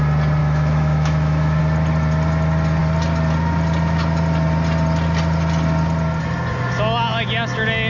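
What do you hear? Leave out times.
Oliver 1650 tractor engine running steadily under load while pulling a hay rake through alfalfa windrows.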